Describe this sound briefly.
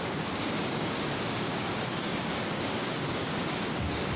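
Steady rush of fast-flowing water.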